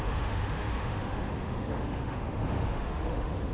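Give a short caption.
City street traffic noise: cars on the road making a steady rumble.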